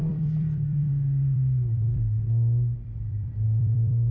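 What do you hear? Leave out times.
Peugeot 106 Rallye's four-cylinder petrol engine heard from inside the cabin, revving up and down through corners under hard driving.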